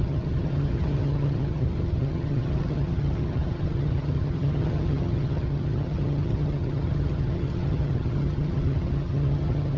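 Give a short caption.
Steady cabin noise inside a 2016 VW Tiguan running at about 180 km/h, near its top speed: wind and tyre roar with a steady low hum underneath.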